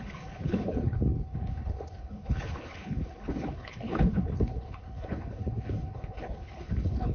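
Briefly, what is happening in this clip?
Wind buffeting the microphone on a small boat at sea, in uneven gusts, with water against the hull and a thin steady whine throughout.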